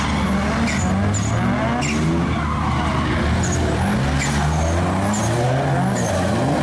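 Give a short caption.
Nissan 200SX drift car's engine revving, its pitch rising and falling over and over as the car is held sideways through the corners, with tyres squealing.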